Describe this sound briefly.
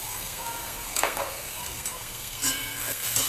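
Chopped onion sizzling in hot oil with cumin seeds in a steel kadhai.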